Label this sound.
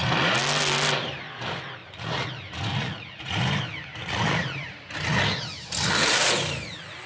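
car engine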